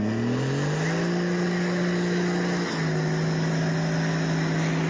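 Toyota Land Cruiser 80 under load during a recovery pull on a taut line: a mechanical whine rises in pitch over the first second, holds steady, then steps slightly lower about three seconds in as the load changes.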